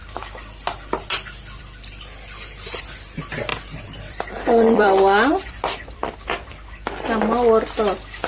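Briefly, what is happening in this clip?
Melamine spoon stirring a thick seasoning paste in a stainless steel pot, in many short scraping clicks against the metal.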